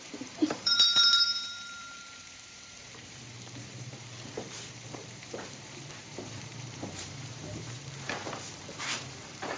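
A small shop door bell jingles with several quick strikes about half a second in, each ringing on briefly, as customers come in. Faint steak sizzling in a frying pan and a few light knocks follow.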